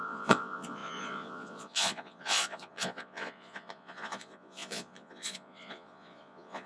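Ratchet wrench clicking in irregular runs as nuts are run down on the bolts of a metal roof drain's clamping ring, tightening it to seal the roofing to the drain. The clicks are loudest about one and a half to two and a half seconds in and grow sparser and fainter toward the end.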